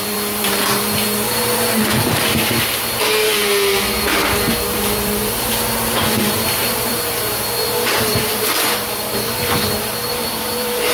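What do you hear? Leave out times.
Bissell PowerForce upright vacuum running on carpet with a steady motor hum and a thin high whine. Plastic bottle caps and coins clatter and rattle as they are sucked up through the brush roll.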